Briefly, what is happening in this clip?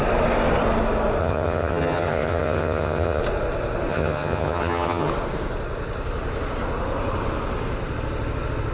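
Yamaha MT-07 parallel-twin engine with wind and road rush on the rider's camera mic.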